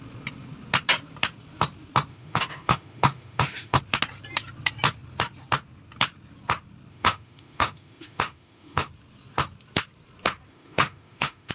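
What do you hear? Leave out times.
Hand hammer forging a red-hot steel bar on an anvil.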